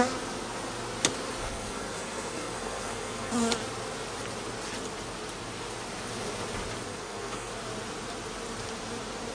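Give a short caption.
Honeybee colony buzzing steadily in an open hive, with a few short knocks and clicks.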